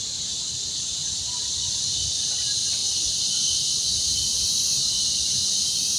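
Insect chorus outdoors: a steady, high-pitched shrill hiss that grows slightly louder as it goes on.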